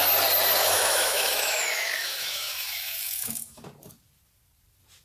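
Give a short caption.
G8 mini random orbital polisher with a sponge pad running steadily as it buffs water-sanded paint.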